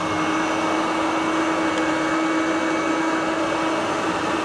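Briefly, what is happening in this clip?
Hoover Turbomaster upright vacuum cleaner running steadily while it is pushed across rugs and a wooden floor, an even motor drone with a held tone.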